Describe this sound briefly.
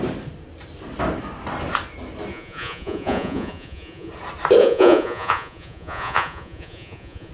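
Kitchen knife slicing a peeled raw potato on a wooden cutting board.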